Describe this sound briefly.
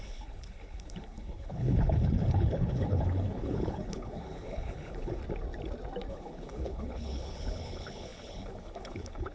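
Scuba diver breathing through a regulator, heard underwater: a soft hiss on each inhale.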